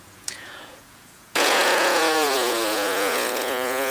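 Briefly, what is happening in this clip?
Lips buzzing as air held in puffed-out cheeks is blown out slowly through a small opening in the centre of the lips.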